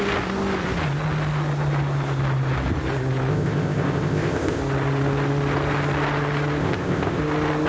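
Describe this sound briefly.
Kawasaki Z1000 inline-four engine idling at a stop.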